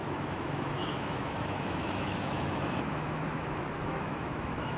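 Steady city traffic noise, an even wash of road sound with a faint low hum.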